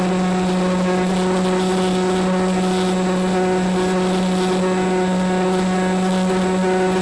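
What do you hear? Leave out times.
RC model plane's motor and propeller running at steady high throttle, a loud even buzzing tone heard from the onboard camera.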